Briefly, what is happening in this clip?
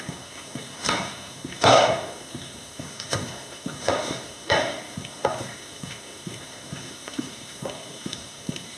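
Kitchen knife slicing shallots, garlic and chillies on a wooden cutting board: irregular knocks of the blade on the board, some louder than others.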